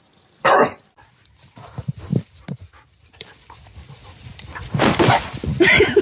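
An English bulldog barking twice, short barks about a second apart, at the start. Later come faint scattered sounds, then a louder burst of noise about four and a half seconds in.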